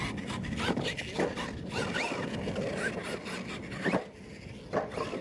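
A radio-controlled monster truck's motor whining in many short bursts that rise and fall in pitch as the throttle is worked, with scattered clicks and knocks as the truck runs over the dirt.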